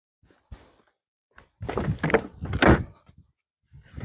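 Car door being opened: a few faint steps, then a cluster of clunks and knocks from the Alfa Romeo Giulia Quadrifoglio's driver door unlatching and swinging open, the loudest near the end.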